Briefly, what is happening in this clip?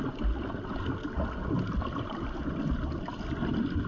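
Muffled underwater noise picked up by a submerged camera: a low, irregular rumble and churning of water against the housing, with a few sharp knocks.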